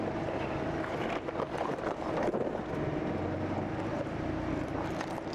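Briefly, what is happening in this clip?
A 4x4's engine running steadily under load as the vehicle crawls over rock, with short crunches and clicks from the tyres on loose stones.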